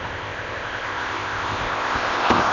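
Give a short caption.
Road traffic passing.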